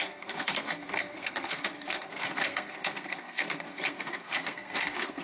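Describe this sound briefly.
Plastic penguin escalator toy running: its motor-driven stair steps clack rapidly and unevenly as the toy penguins ride up.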